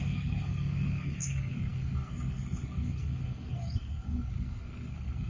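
Insects trilling steadily outdoors, with a low rumble underneath and a few brief, high chirps scattered through.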